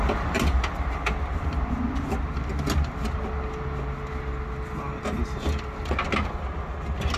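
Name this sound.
car door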